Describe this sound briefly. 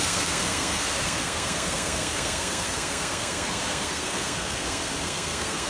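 Cyclone-force wind and heavy rain making a steady, loud rushing noise.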